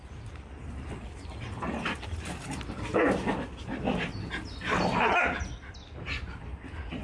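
Dogs playing rough together, giving short play barks in scattered bursts, the loudest a little after three seconds and around five seconds in.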